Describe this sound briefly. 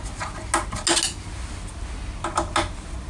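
Irregular small metallic clicks and ticks of a hex key working in socket-head cap screws as they are turned and tightened down.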